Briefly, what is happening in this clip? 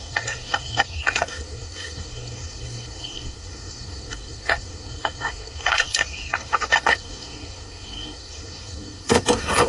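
Steady high buzzing of insects such as crickets, with short falling bird chirps, broken by scattered clusters of sharp clicks and knocks.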